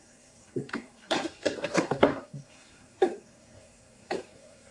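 Short knocks and clatter of kitchen handling around a wok on a gas stove as the cooking-oil bottle is put away: a cluster of clunks in the first half, then two single knocks.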